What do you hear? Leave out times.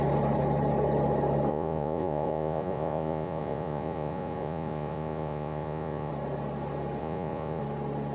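A light airplane's engine and propeller drone steadily, heard inside the cockpit.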